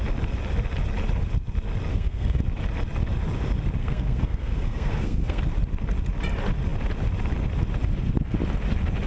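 Wind buffeting a GoPro's microphone on a fast mountain-bike descent, over the rumble of the tyres on a loose gravel trail, with a few sharp clicks and knocks from the bike over rough ground.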